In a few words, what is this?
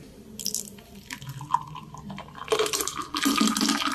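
pouring liquid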